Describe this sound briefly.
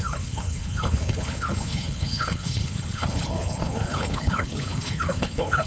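Chickens calling.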